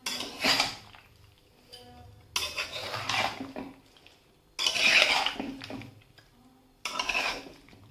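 Metal spoon scraping and clattering against a kadai as oily jackfruit and mango pickle pieces are tossed and mixed, in bursts about every two seconds.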